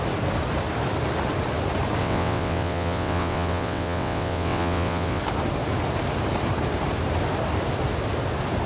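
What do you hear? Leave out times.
Steady rushing noise of water.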